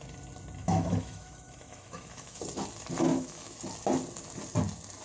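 Sliced onions sizzling steadily in hot fat in a wok while a steel spoon stirs in crushed green chilli and garlic, scraping and knocking against the pan about half a dozen times. The sizzling cuts off suddenly near the end.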